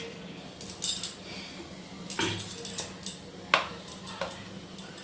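A metal spoon clinking against steel bowls and pots as spices are scooped and added: a handful of separate clinks, the loudest about three and a half seconds in.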